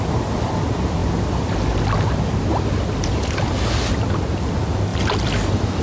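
A small roach splashing at the water's surface as it is reeled in and swung out, heard as a few faint, short splashes and clicks.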